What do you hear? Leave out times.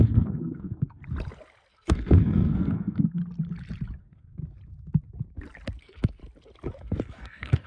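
Muffled underwater sound of a camera submerged in a swimming pool: low rumbling water movement with many knocks and clicks against the camera.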